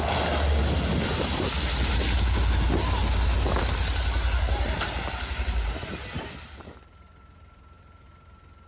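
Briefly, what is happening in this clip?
Cars driving through a flooded ford: water rushing and splashing off the wheels and body over the low running of the engines.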